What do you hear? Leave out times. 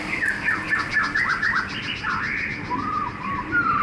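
Nature soundscape.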